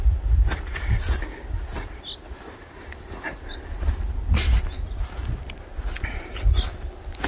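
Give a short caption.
Footsteps on dry grass and soil.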